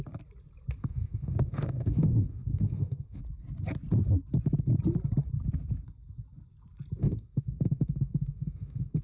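Underwater sound picked up by a camera in a waterproof housing submerged in a pool. Water rumbles and sloshes around the housing, swelling and fading in several surges, with scattered small knocks and clicks.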